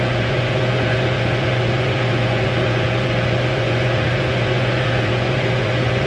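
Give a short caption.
Steady machine-like background hum over an even hiss: a strong low drone with a fainter steady higher tone above it, unchanging.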